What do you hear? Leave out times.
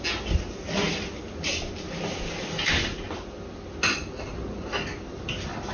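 Irregular knocks and clatters, a dozen or so.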